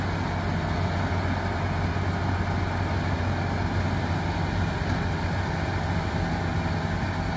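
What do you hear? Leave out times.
Claas Lexion 8900 combine harvester working under load in barley: a steady, loud drone of the engine together with the threshing drum and straw chopper, with no change in pace.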